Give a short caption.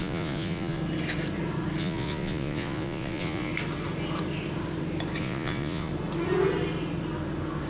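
A spoon stirring chopped fruit into a cream and curd mixture in a glass bowl, with a few sharp clinks of the spoon against the glass.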